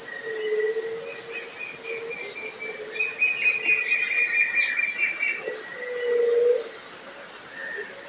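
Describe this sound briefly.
Forest ambience: a steady high-pitched insect drone runs throughout.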